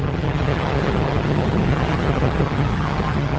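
Strong wind buffeting the microphone over the rush of breaking waves and spray along a sailboat's hull in a rough, squally sea, a steady, unbroken noise.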